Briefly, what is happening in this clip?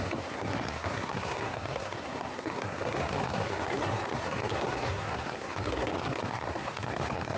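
Torrential rain beating down on a camping tarp and the ground around it, growing heavier and easing off by turns.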